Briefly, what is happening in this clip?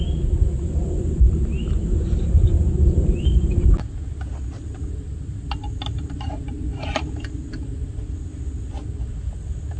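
A backpack being handled and packed on a wooden picnic table: scattered rustles of nylon fabric and short clicks and knocks of straps, buckles and gear.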